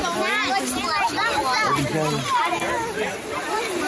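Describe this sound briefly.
A group of children talking and calling out over one another in high voices.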